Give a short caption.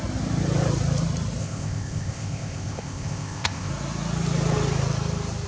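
Motor vehicles passing by one after another.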